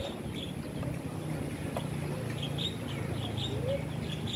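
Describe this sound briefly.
A steady low motor hum, with small birds chirping again and again over it.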